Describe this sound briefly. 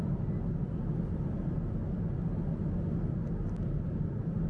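Cabin noise of a Boeing 777-200 airliner in cruise: a steady, even low rumble that does not change.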